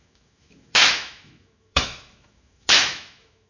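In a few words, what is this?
firework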